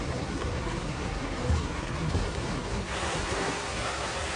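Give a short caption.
Heavy rain in a storm.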